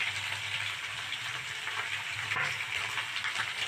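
Small fish shallow-frying in hot mustard oil in an iron kadhai under a cover of pumpkin leaves: a steady sizzle full of small crackles, with one sharp crack about two and a half seconds in.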